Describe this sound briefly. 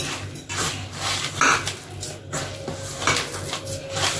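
A hand kneading crumbly gram-flour dough in a stainless steel bowl, with scattered knocks and clinks against the steel.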